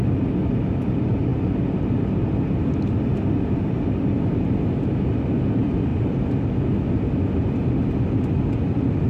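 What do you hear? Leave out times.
Airbus A320 in flight heard from inside the cabin: steady, deep engine and airflow noise, even throughout.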